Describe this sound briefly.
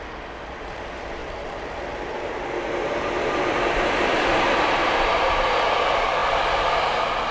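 DR class 211 electric locomotive hauling passenger coaches passes by on the rails.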